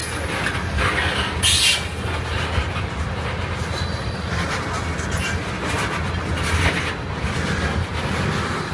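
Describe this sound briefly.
Tank cars of a freight train rolling past at speed: a steady rumble of steel wheels on rail with clacking over the rail joints.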